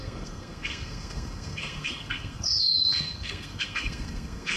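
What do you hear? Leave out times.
Birds calling from the wooded riverbank.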